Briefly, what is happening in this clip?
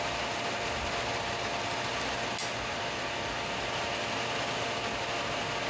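Hair dryer blowing steadily, an even rush of air with a faint steady motor whine and a few light clicks.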